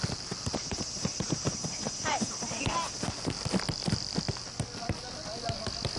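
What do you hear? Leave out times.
Soccer ball being kicked and trapped in a first-touch passing drill: many short, sharp knocks of foot on ball at an irregular pace, with a steady high-pitched hum behind them.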